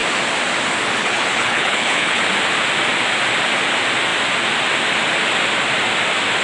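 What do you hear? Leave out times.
Heavy rain falling steadily on roofs and trees, a constant even hiss that does not let up.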